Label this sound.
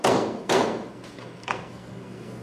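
cutting board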